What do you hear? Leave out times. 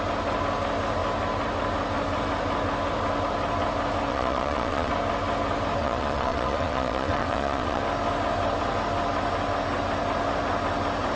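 An engine running steadily at idle with an even low pulse and a steady hum while the Altec bucket boom is lowered to its stowed position.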